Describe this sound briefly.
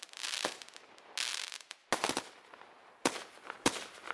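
Total FX Tangled Web 27-shot firework cake firing in quick succession: a string of sharp bangs from the shots launching and bursting, over continuous crackling from the stars.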